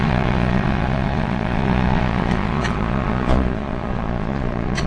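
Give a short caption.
Heavy-duty tow truck's engine idling steadily.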